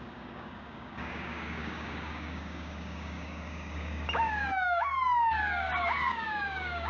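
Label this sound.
alarm siren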